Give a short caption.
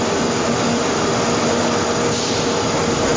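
YDN-85 plastic film recycling machine running steadily while waste plastic film is fed into it along its conveyor.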